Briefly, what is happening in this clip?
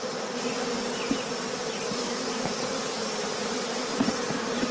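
A honey bee swarm humming steadily, a dense, even buzz from thousands of bees crawling into their new hive.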